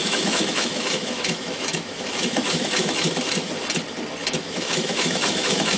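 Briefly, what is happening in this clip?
Jones 104 electric sewing machine running, its needle stitching through a leather strap.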